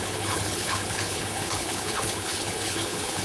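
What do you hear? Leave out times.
Egg fried rice sizzling in a hot wok while it is stirred and turned with a wooden spatula, with scattered light clicks and scrapes of the spatula against the pan.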